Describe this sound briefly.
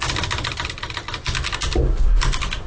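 Typing on a computer keyboard: fast runs of key clicks broken by short pauses.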